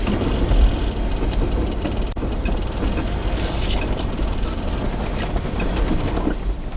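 A Lexus GX470 with a 4.7-litre V8 driving slowly over a snow-covered track: a steady low engine and tyre rumble with scattered clicks, and a brief hiss about three and a half seconds in.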